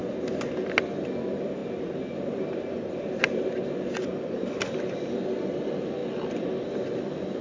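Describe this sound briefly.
Steady low background hum with a few sharp clicks and taps from handling the camera.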